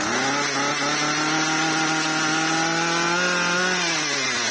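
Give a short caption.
Small two-stroke brush cutter engine running.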